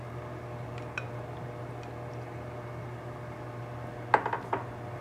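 A spatula knocking against the rim of a wok: a few faint taps early on, then a quick run of four or five sharper clinks about four seconds in. A steady low hum runs underneath.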